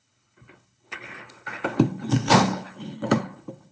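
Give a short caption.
An Ethernet cable being handled.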